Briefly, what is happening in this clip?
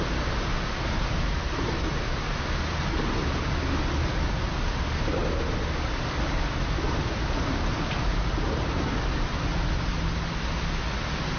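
Steady low rumble of a dam lock chamber draining, its water running out through the lock's culverts and echoing off the high concrete walls.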